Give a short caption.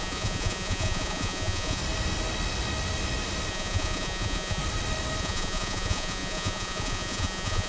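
GE GEnx turbofan jet engine running down in a deceleration: a steady rush of noise with several steady whining tones over it.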